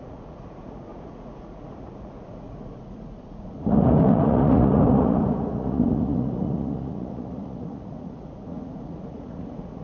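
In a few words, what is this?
thunder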